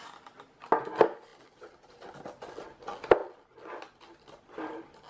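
Hard plastic box of an Intel Core i9-9900K processor handled and turned in the hands, giving light rustles and a few sharp clicks and knocks of its panels, the loudest about three seconds in.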